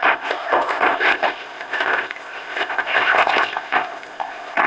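Wet cast iron skillet being scrubbed by hand over a bucket of rinse water, in irregular rubbing strokes with water trickling and sloshing off the pan. A couple of sharp clicks come about a second in and near the end.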